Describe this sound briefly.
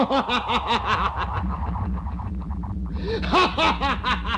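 A man's villainous laughter: a quick string of "ha-ha-ha" laughs.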